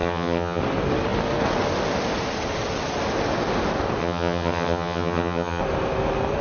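Wind rushing over a flying quadcopter's onboard camera, with the faint whine of its motors and propellers underneath. The whine wavers slightly and rises in pitch near the end.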